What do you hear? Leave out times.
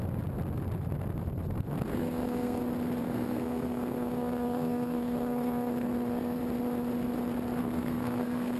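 Electric motor and propeller of an E-flite Apprentice RC plane, heard from a camera on board: a steady whine with wind rushing over the microphone.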